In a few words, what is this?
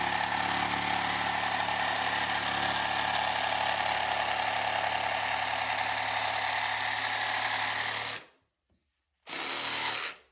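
jigsaw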